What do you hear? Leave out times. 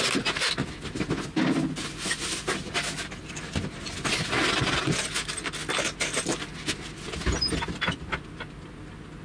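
Irregular clicks, knocks and scrapes as laminated plywood table panels and small metal fittings are handled and fitted together.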